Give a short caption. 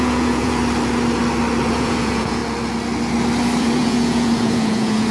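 Heavy log truck's diesel engine running steadily.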